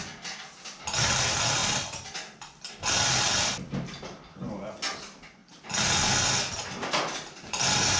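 Hand-pulled chain hoist lifting a Ford flathead V8 engine: the hand chain rattles through the hoist in bursts about a second long, roughly every two seconds.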